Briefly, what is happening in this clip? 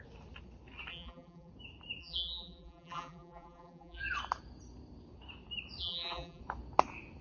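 Wild birds chirping and calling in short, scattered high notes along a forest trail.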